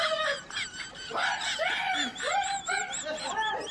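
A man's high-pitched, wordless yelps and shrieks of excitement, a quick string of short rising-and-falling cries: a fan cheering a win.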